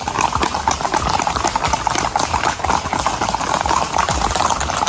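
Many hooves clip-clopping on a paved road: a group of horses and a mule walking, their hoofbeats overlapping into a dense, uneven stream of sharp clicks.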